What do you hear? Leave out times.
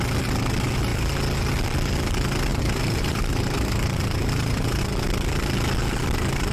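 A small boat's engine running loud and steady at constant speed, heard on board close to it. Water rushes and splashes along the hull underneath.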